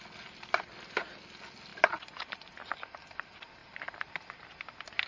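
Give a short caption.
Metal spoon stirring and tapping against a small camping pot of frying meat and vegetables, making irregular clinks and scrapes over a faint sizzle.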